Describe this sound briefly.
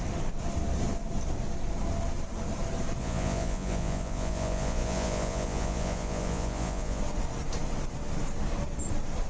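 Volvo B11R sleeper coach cruising at highway speed, heard from the front cabin: a loud, dense rumble of road and engine noise with a faint steady whine that drifts slowly in pitch.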